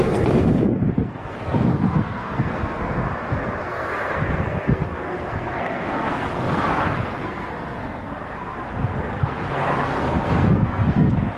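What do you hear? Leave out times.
Steam train running: clattering wheels and a steady rushing noise.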